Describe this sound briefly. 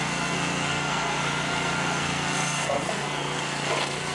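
Hydraulic log splitter's gas engine running steadily, with a high whine that comes and goes as the ram works. Several sharp knocks and cracks from ash rounds splitting and splits dropping onto the conveyor.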